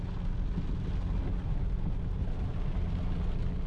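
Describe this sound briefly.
A vehicle driving in heavy rain: a steady low engine rumble under an even hiss of rain and wet road.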